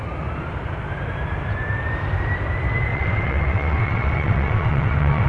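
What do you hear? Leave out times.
Jet airliner engine noise.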